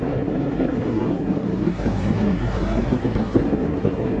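Wind buffeting the microphone, a steady fluttering rush over a low rumble.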